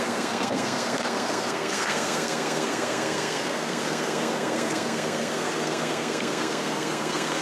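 Butter and cooking juices sizzling steadily around baked trout fillets in a hot baking dish just out of the oven, with a couple of light knocks about half a second in.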